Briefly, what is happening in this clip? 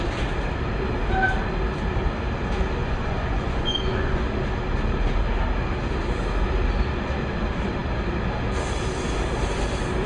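Loaded open box wagons of a mineral freight train rolling steadily past: a continuous rumble of steel wheels on rail, with scattered clicks over the rail joints and short high wheel squeaks.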